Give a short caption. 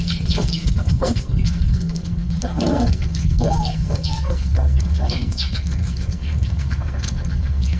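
Young puppies, about 25 days old: a quick run of clicking sounds from one lapping milk.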